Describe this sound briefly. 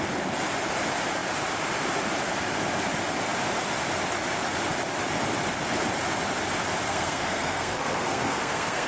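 High floodwater pouring over a low dam and churning in the white water below it: a steady, loud rushing of water.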